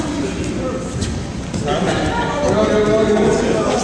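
Group of students talking and calling out over one another in a large gym hall during a team relay race, with a few light knocks from bodies on the floor mats. The voices grow louder about halfway through.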